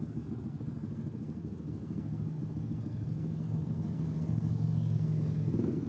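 Motorcycle engines idling: a steady low engine hum that grows a little louder in the second half.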